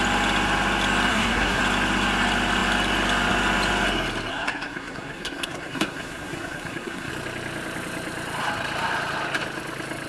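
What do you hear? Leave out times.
Kubota compact tractor's diesel engine running steadily under load while pulling a cultivator.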